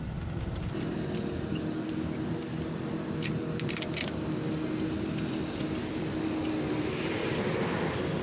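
A few light metallic clicks and clinks of hand tools at the spark plugs, about three and a half to four seconds in, over a steady low hum.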